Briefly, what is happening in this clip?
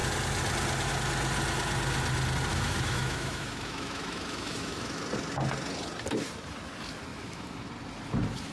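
1999 Suzuki Carry kei truck's small three-cylinder engine idling steadily.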